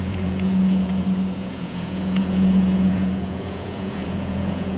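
Delta 3D printer running while it extrudes geopolymer paste: a steady motor hum that swells and dips in level, with a few faint clicks.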